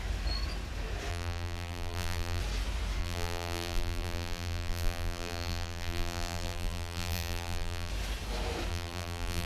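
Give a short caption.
Loaded grain train's covered hopper cars rolling past: a steady rumble of steel wheels on rail, with clicking as the wheels pass over the rail joints.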